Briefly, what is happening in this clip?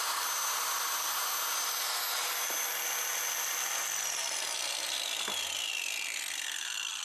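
Electric angle grinder running steadily with a high whine, its disc grinding the edge of a polyurethane horseshoe to trim its outline to just outside the marked line.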